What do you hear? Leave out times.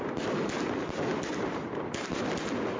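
Maxsem GWM6122 'Star Wars' 120-shot 30 mm firework cake firing in rapid succession.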